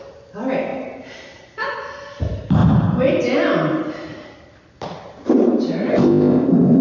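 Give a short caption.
A woman's short vocal sounds between breaths.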